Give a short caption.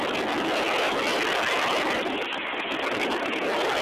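Loud, steady rush of UH-60 Black Hawk rotor downwash and wind battering the microphone of a camera hanging on a rope beneath the helicopter.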